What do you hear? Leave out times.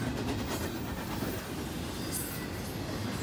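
Double-stack intermodal container well cars rolling past: a steady rumble of steel wheels on rail with clicking from the rail joints and brief high-pitched wheel squeals now and then.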